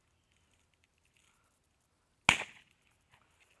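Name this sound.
shotgun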